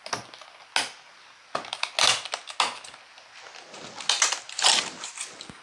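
Stiff clear plastic packaging snapping and crackling as a battery charger is worked out of its box: a sharp snap about a second in, two louder ones around two seconds in, then a run of crackles near the end.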